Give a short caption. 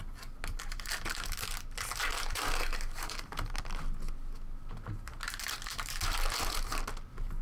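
Foil trading-card pack wrappers being torn open and crinkled, with cards handled between them.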